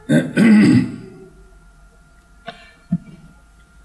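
A man clearing his throat once, a short loud rasp just under a second long near the start. Later comes a faint click and then a soft knock.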